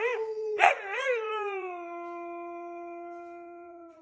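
Siberian husky howling: a wavering start with a short, loud burst just under a second in, then one long steady note that slowly fades.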